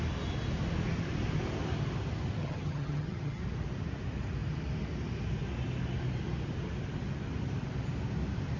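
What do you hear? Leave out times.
Steady city street traffic: a continuous wash of passing vehicles with a deep, even rumble and no single event standing out.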